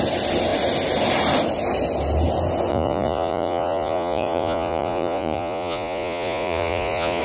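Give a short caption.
Gas torch flame hissing steadily, with a few faint ticks.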